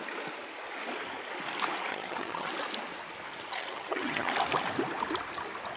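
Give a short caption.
River water rushing and splashing around a rafting boat moving downstream.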